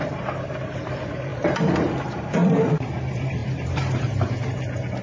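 Liquid sloshing and water running, over a steady low hum.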